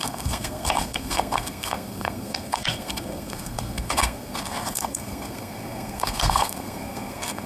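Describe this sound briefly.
Homemade Rubik's cube being turned by hand: irregular clicks and scrapes as its layers turn, in quick clusters with short pauses between.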